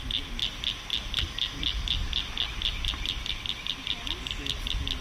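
A wild animal's high-pitched chirp, repeated steadily about four times a second, over a faint low rumble.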